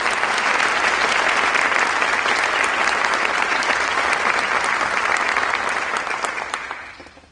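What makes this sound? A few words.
audience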